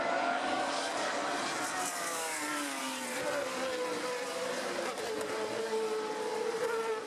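Engines of several single-seater racing cars running at speed on a circuit, their notes sliding steadily lower in pitch as the cars approach. The lead car passes close near the end.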